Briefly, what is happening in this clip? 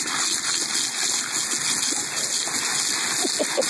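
Garden hose spray nozzle jetting water onto grass, splashing and spattering steadily as a dog snaps at the stream.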